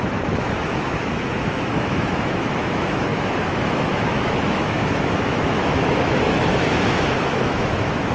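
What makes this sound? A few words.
ocean waves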